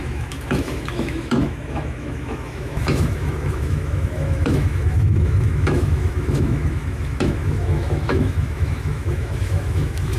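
Wooden spatula stirring broccoli and cauliflower in sauce in a metal wok, knocking and scraping against the pan about once a second at an irregular pace.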